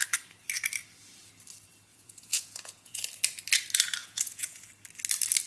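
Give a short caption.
Eggshells cracking and crunching in several short crackly bouts as four eggs are broken by hand into a bowl.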